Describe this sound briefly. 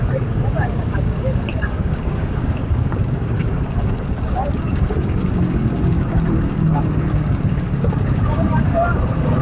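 Street traffic: a steady low rumble of engines.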